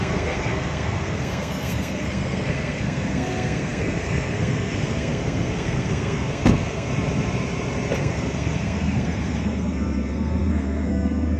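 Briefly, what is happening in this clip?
Car idling, heard from inside the cabin: a steady low engine hum under a hiss.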